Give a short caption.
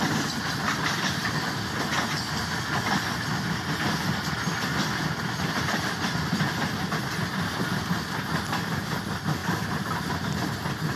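Train running on the rails: a steady rumble with wheels clacking over the rail joints.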